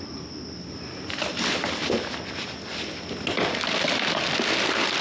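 Plastic wrapping crinkling and rustling as parts are handled and pulled out of a tent's carry bag. It starts as a few scattered rustles and grows louder and denser over the last two seconds.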